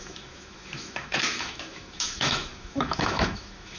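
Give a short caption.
Hard plastic clicking and clattering as a Beyblade spinning top and its launcher are handled and snapped together, in about five separate bursts.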